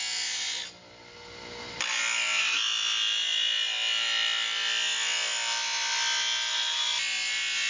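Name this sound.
bench grinder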